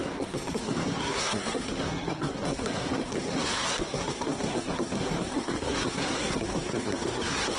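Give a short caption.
Aerial fireworks going off in a rapid, unbroken barrage of bangs and crackling.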